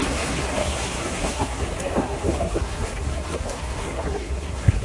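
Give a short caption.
Sea waves washing against shoreline rocks, surging and ebbing, with wind rumbling on the microphone.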